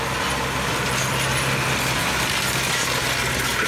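Massey Ferguson 4299 tractor's diesel engine running steadily as it pulls a disc harrow past, the steel discs crunching and rattling through stony earth, louder in the second half as the harrow goes by close.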